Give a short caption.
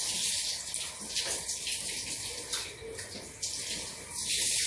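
Water running steadily: a continuous rushing hiss that rises and falls slightly.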